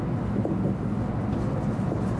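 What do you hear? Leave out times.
Cabin noise inside a moving 700 Series Shinkansen car: a steady low rumble of the wheels on the rails and the running gear.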